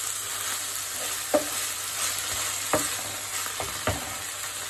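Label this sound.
frying pan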